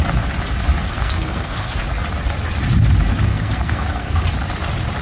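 Steady rain falling, with scattered faint drip ticks over a low rumble; the low rumble swells briefly about two and a half seconds in.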